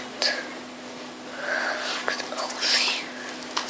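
Soft whispering by a person, in a few short breathy bursts, over a steady low hum.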